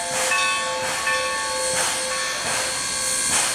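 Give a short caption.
New Haven 3025, a 2-6-2 steam locomotive, backing slowly.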